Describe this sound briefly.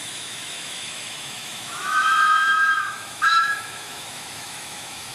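Exmoor-built 0-4-2T miniature steam locomotive working a passenger train, with a steady hiss.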